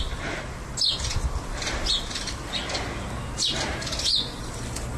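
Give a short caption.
A songbird chirping: about six short, high, falling chirps at irregular intervals over faint outdoor background noise.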